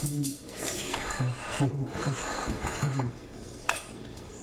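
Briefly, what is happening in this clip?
Kitchen utensils and dishes clinking and scraping during cooking, with sharp clicks scattered through.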